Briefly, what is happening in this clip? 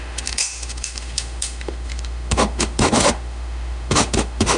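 Handwriting on paper: a pen scratching out quick short strokes in bursts, with brief pauses between words, over a faint steady low hum.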